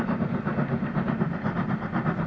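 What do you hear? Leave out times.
Steam locomotive working hard as it hauls a passenger train, its exhaust beats and the train's running noise growing louder as it comes closer.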